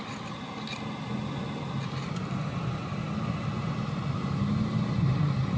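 Car running in slow traffic, heard from inside the cabin: a steady low engine and road hum that grows slightly louder as it moves along, with a couple of faint clicks about one and two seconds in.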